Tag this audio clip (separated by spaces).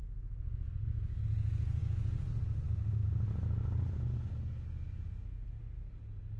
Field-Recording Wind Nature